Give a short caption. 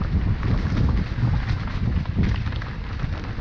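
Wind buffeting an action camera's microphone on a mountain bike descending a rough dirt singletrack, with tyre rumble and the bike rattling and knocking over bumps.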